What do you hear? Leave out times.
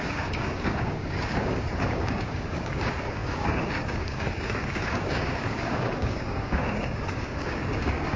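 Continuous rushing hiss and splash of seawater spray jetting from a pole-and-line fishing boat's hull sprinklers onto the sea, mixed with wind and water noise along the hull, with many small splashes and knocks.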